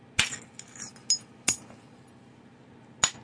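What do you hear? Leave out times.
Flintknapping: an antler billet striking the edge of a cortex-covered flint nodule, the early percussion stage of shaping a Clovis point.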